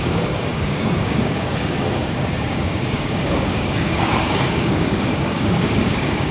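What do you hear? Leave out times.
Automatic rigid box making machine running in a factory: a steady mechanical rumble and hiss.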